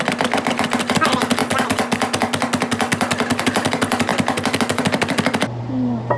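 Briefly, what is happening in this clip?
Manual plunger food chopper pumped rapidly to chop nuts.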